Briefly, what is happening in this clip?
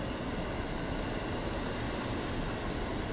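Ex-JR East 205 series electric multiple-unit train approaching and running along the platform.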